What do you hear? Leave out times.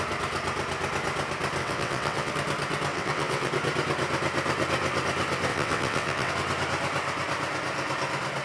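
A 2007 Honda Shadow Spirit's V-twin engine starts and settles into a steady idle with an even, rapid pulse.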